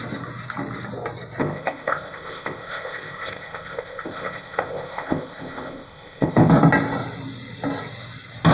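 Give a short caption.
A wooden spoon stirring and scraping in an aluminium pot of melting margarine over a steady high hiss.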